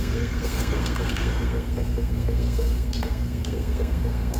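A few scattered computer keyboard keystrokes and mouse clicks over a low steady hum.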